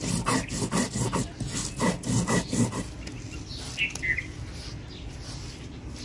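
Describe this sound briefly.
Garlic, ginger and cumin being crushed and ground on a flat stone grinding slab (sil-batta) with a stone roller: a few knocks.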